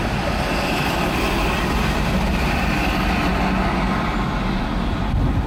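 Steady vehicle engine and traffic noise heard from inside a parked vehicle's cabin, swelling slightly in the middle and easing near the end.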